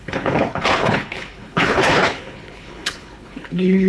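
Rustling of plastic shopping bags and packaging in two bursts as groceries are pulled out, then a sharp click. Near the end comes a woman's steady hummed "mmm", about a second long.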